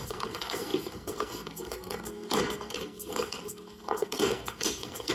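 Paper and cardboard gift packaging being handled and rustled, with a few sharp clicks, the two loudest about two and a half seconds in and again near four and a half seconds.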